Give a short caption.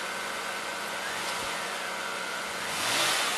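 Corvette C4's LT1 5.7-litre V8 running at a steady idle.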